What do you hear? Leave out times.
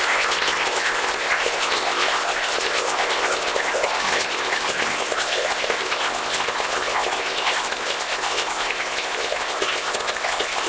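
Steady flowing water, like a trickling stream.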